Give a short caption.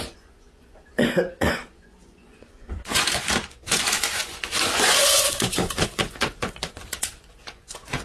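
Crinkling of a packet and dry flakes being tipped out into a plastic bowl.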